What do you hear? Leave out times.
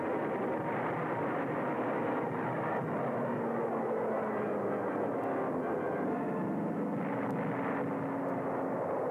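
Steady drone of aircraft engines on an old, muffled film soundtrack.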